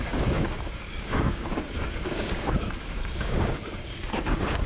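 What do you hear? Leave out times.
Mountain bike riding down a rough trail: tyres rumbling over dirt and roots, with constant clattering knocks from the bike and wind buffeting the microphone.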